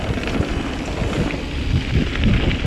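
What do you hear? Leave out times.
Wind buffeting the microphone of a handlebar-mounted camera, with the rumble and rattle of a mountain bike rolling fast down a dirt trail and occasional sharp ticks from the bike.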